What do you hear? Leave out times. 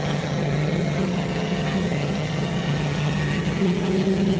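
Racing moped's two-stroke engine held at high revs by its variator on a track lap.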